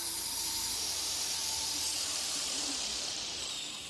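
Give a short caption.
Blade CP Pro electric RC helicopter hovering: a steady, high-pitched whine from its motors and spinning rotors.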